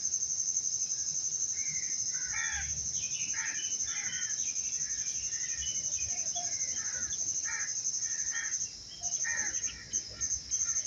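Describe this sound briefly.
A steady high-pitched insect trill, broken now and then by brief gaps, with many short bird chirps and calls over it.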